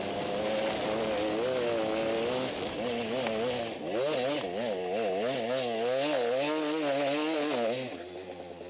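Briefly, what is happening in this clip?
Enduro dirt bike engine running quietly.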